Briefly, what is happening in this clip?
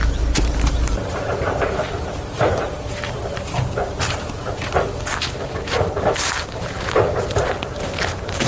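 Footsteps of a person in rubber boots walking down a dirt path, each step a short scuff or knock.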